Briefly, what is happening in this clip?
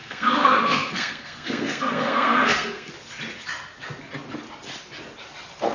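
Dogs growling and yapping as they play-fight.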